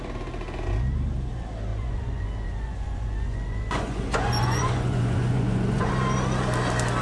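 Off-road 4x4 SUV engine running under load on a steep climb. It rises about half a second in and runs louder and steadier from about halfway. A sharp knock or crack comes about three and a half seconds in.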